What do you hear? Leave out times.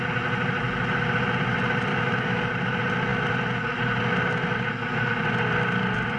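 Multirotor drone's electric motors and propellers running steadily in flight, heard from the onboard camera.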